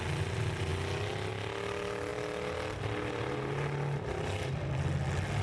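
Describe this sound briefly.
Full-size pickup truck engines revving up and falling back repeatedly, over the steady running of other engines.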